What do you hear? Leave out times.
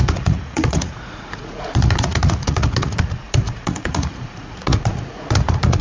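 Typing on a computer keyboard: rapid runs of key clicks.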